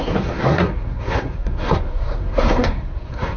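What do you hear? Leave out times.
Sheet-metal parts of a window air conditioner knocking and scraping as the control board bracket is slid and pressed back into the chassis: a string of irregular knocks with rubbing between them.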